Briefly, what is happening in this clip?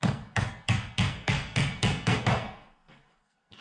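A claw hammer driving a small nail through a metal fitting into the corner of a flat-pack wooden panel.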